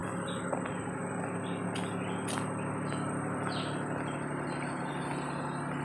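Tropical forest ambience: insects keep up a steady high-pitched drone while birds give short chirps every second or so, over a steady low background hum.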